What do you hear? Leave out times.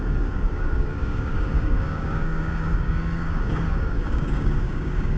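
Kawasaki Ninja RR 150 two-stroke single-cylinder engine running loud through an aftermarket racing exhaust.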